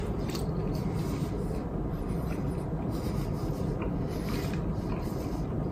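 Wooden chopsticks stirring and scraping noodles in an instant-noodle cup, with faint scratchy clicks scattered throughout over a low steady room hum.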